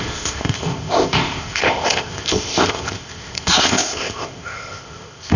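Scattered taps, knocks and rustling from a handheld phone camera being moved about, with a sharper knock a little before three and a half seconds in and another near the end.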